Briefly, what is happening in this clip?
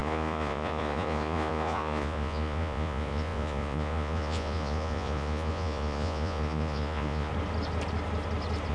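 Diesel-electric locomotive R101 idling: a steady low engine hum with an even throb.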